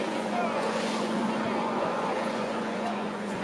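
Mud-bog vehicle's engine running hard and steady as it drives through the mud pit, heard at a distance, with people's voices over it.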